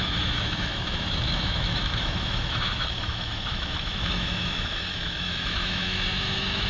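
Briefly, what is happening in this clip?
Motorcycle engine running steadily while riding at moderate speed through town, with wind noise on a helmet-mounted camera.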